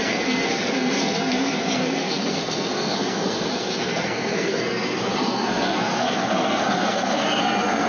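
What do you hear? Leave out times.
Deutz-Fahr Agrolux 75 tractor engine running steadily under load while driving a rotavator that churns through the soil.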